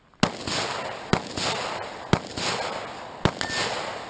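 Four pistol shots about a second apart, each loud crack trailing a long echo.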